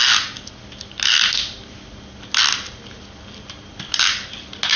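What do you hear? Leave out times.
Hand-held tape runner laying adhesive onto the backs of small cardstock pieces in a dozen or so quick short strokes.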